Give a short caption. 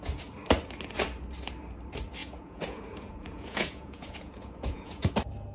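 Irregular small clicks, taps and rustles of objects being handled close by.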